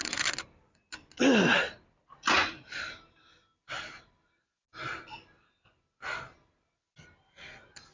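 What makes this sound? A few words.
breathing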